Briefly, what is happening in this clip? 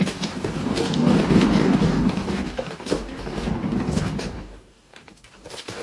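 A kitten clambering and scrambling about.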